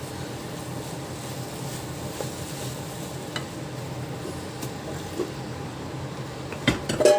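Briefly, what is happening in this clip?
Boiled white peas being stirred into tomato masala in a pan with a wooden spatula.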